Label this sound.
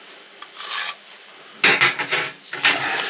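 metal file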